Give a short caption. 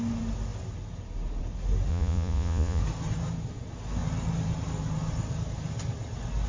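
Semi-truck diesel engine running as the truck rolls slowly, heard from inside the cab.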